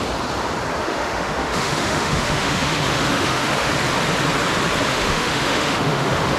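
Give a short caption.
Waterfall rushing.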